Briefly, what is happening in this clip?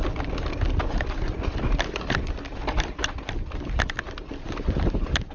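Mountain bike rolling fast down a dirt bike-park trail: tyre noise and rumble over rough ground, with the frame, chain and suspension rattling and clattering over bumps, and wind rushing over the microphone.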